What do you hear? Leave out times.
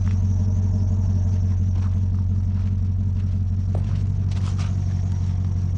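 A vehicle engine idling steadily, a low even hum, with a couple of faint scuffs on gravel.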